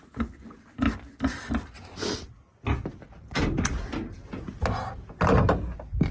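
Grunts from a pig at its feeder, then knocks and rattles of a wooden plank barn door being opened and shut, the loudest knock a little past the middle.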